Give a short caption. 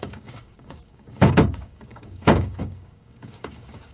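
Footsteps and the clink of soldiers' armour on a wooden plank floor.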